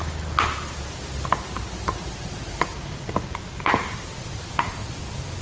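A husky's teeth and mouth chewing a plush teddy bear, heard as faint irregular clicks, about eight in all, the sharpest about half a second in and about three and a half seconds in.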